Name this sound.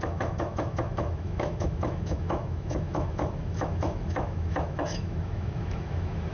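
knife chopping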